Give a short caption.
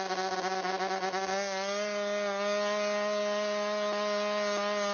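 Boston Dynamics AlphaDog four-legged robot's onboard engine starting up.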